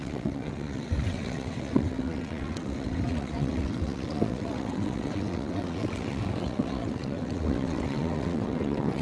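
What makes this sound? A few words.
fireworks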